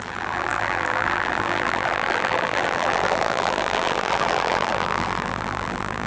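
A road vehicle passing close by: its tyre and road noise swells to a steady rush over about two seconds, holds, then fades away near the end.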